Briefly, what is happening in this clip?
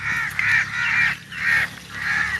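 A bird calling over and over.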